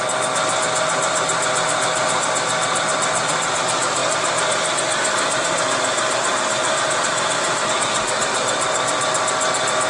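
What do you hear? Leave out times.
Bridgeport milling machine spinning a homemade fly cutter with a single-point carbide tool at 450 rpm, taking a light skim cut across aluminum engine cases under slow power feed. A steady machine whir with a fine, rapid, even ticking.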